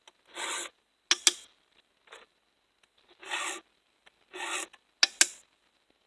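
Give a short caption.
Round chainsaw file pushed across the cutters of a ripping chain in a hand file guide.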